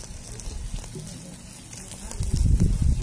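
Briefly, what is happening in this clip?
Chicken pieces sizzling on a wire grill over hot coals: a steady crackling hiss with scattered small pops.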